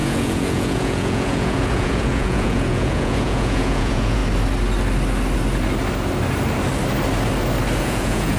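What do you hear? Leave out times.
Diesel trucks passing on a highway while a container freight train rolls by, a steady heavy rumble of engines, wheels and wagons.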